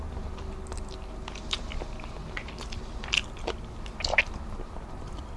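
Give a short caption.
Close-miked eating sounds as a person chews boiled chicken and rice by hand: wet chewing with frequent short lip smacks and clicks, and a few louder smacks scattered through.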